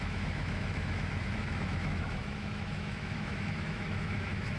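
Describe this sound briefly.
Tecnam P2002 Sierra's Rotax four-cylinder engine and propeller droning steadily, heard inside the cockpit.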